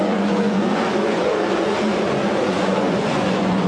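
A pack of winged 410 sprint cars' V8 engines at racing speed on a dirt oval: a loud, steady blend of several engine notes, their pitches wavering slightly as the cars go through the turns.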